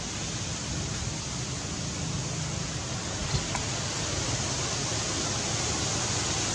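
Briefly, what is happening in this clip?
Steady outdoor background hiss.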